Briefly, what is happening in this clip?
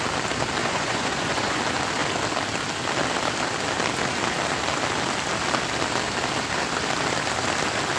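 Steady rain falling, an even continuous hiss with the odd sharper drop tick.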